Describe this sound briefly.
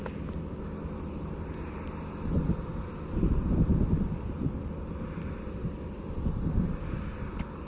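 Combine harvester's diesel engine and threshing machinery running steadily while cutting chickpeas, a constant low drone with a steady hum.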